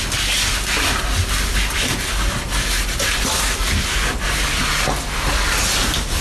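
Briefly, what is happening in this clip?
Wash mitt scrubbing the foam-soaped side of an SUV, a run of wet swishing rubbing strokes against the door and rocker panel.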